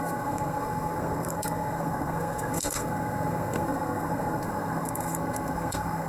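A few small sharp clicks as hands handle and press the seven-segment LED displays on a clock-kit circuit board, the loudest a quick double click about two and a half seconds in, over a steady faint hum.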